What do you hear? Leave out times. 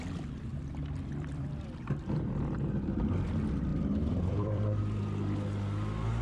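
Kawasaki 550 two-stroke stand-up jet ski engine running while water splashes over the deck.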